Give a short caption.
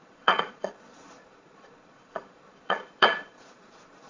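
Wooden rolling pin knocking and clacking on a granite countertop while a filled dough ball is rolled flat: a dozen or so irregular sharp knocks.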